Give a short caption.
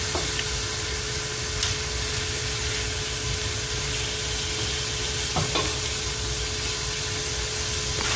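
Grated zucchini sautéing in butter in a frying pan, with a steady soft sizzle as the liquid it has released cooks off, and a silicone spatula now and then stirring and tapping against the pan. A faint steady hum runs underneath.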